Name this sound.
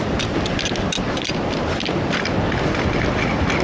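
flaring tool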